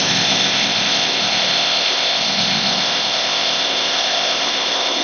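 A power tool switching on abruptly and running steadily at full speed, a loud hiss with a steady high whine.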